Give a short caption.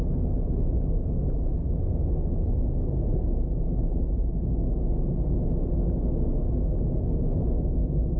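Mazda MX-5 RF driving on a winding road: a steady low rumble of road and tyre noise, with the four-cylinder engine's hum rising and falling slightly in pitch, heard from inside the car.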